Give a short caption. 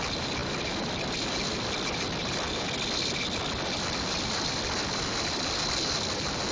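Small gas engine of a motorized bicycle running steadily at cruising speed, mixed with a constant rush of wind on the microphone.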